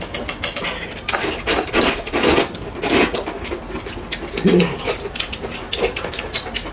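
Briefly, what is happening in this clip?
Two people eating noodles: repeated slurping with chopsticks clicking against china plates, in many short bursts.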